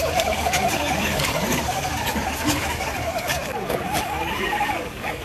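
Electric motor and gears of a radio-controlled scale crawler (SCX10-type chassis) whining, the pitch rising and falling as the throttle is worked, with scattered small clicks.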